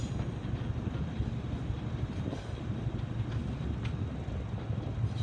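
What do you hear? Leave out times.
Class 73 diesel locomotive under way hauling a train uphill, its engine working steadily, with wheel and rail noise and a few sharp clicks.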